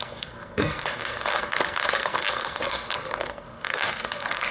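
Plastic snack wrapper crinkling and tearing as it is pulled open by hand, in irregular crackly bursts with a soft knock just under a second in.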